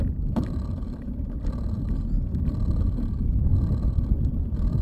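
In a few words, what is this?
bicycle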